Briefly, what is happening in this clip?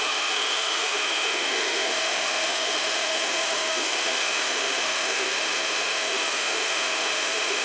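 1962 AiResearch GTP 70-19 gas turbine running at speed: a loud, steady jet rush with a high whine.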